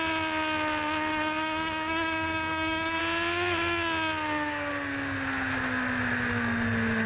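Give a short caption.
Honda race motorcycle's engine heard from on board at racing speed.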